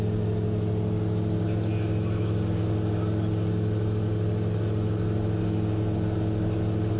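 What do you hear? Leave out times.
Gyrocopter engine and propeller droning steadily in cruise flight, heard from inside the enclosed cockpit: an even, unbroken hum made of several steady low tones.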